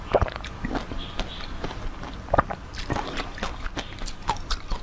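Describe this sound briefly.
A person chewing food close to the microphone: irregular wet smacks and clicks of the mouth.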